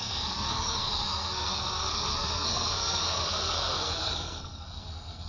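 Hubsan H507A mini quadcopter's motors and propellers whirring as it comes in to land, a steady airy hiss with a thin high whine. About four and a half seconds in, it fades as the motors spin down after touchdown.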